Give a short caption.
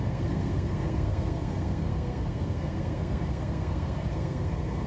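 Steady drone of a semi truck's diesel engine and tyres on a wet road at highway cruising speed, heard inside the cab, with an even low hum throughout.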